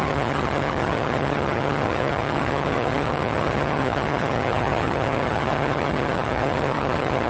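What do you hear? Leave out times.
Water of a rocky stream rushing steadily over stones, an even, unbroken rush.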